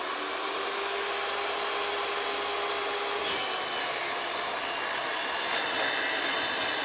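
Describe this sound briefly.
Safety Speed Panel Pro 2 vertical panel saw starting abruptly and running as its circular blade crosscuts a sheet of plywood from top to bottom.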